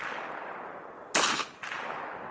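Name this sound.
rifle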